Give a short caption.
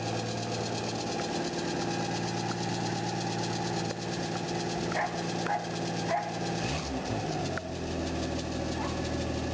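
1946 Studebaker M5 pickup's flathead six-cylinder engine running steadily at low speed.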